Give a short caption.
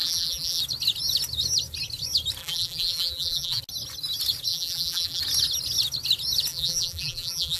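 A brood of baby chicks, with a few ducklings among them, peeping constantly: many high chirps overlapping without a break, over a steady low hum.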